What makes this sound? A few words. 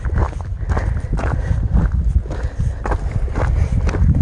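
footsteps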